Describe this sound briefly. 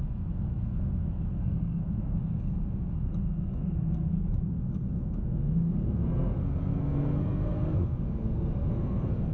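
Engine and road noise inside the cabin of a 2019 Bentley Continental GT at motorway speed.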